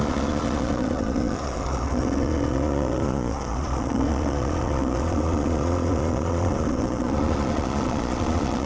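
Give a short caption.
Off-road motorcycle engine running loud and steady while the bike is ridden.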